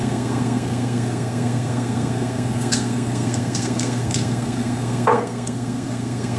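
Steady low room hum, with a few light clicks and taps from an e-liquid dropper bottle and a vape mod being handled. One dull knock, the loudest sound, comes a little over four and a half seconds in, about when the bottle goes back down among the others on the table.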